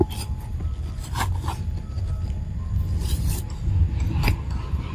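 A macaque biting into and chewing a firm green mango: several short, crisp crunches of the hard fruit flesh, the loudest about a second and a half, three and a half, and four and a half seconds in.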